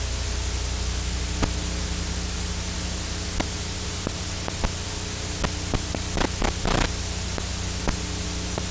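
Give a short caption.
Steady mains hum and hiss of an old videotape recording, broken by abrupt bursts of crackling static.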